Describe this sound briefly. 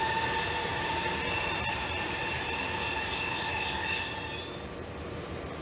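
CNC nesting router running: steady machine noise with a high whine that comes in and out, as its gantry and vacuum lifter carry a sheet of board onto the bed.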